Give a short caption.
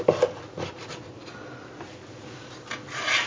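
Kitchen knife scraping and tapping as squares of raw cracker dough are lifted from the countertop and laid on a parchment-lined baking sheet. A few short scrapes and light clicks come one by one, with quiet between them.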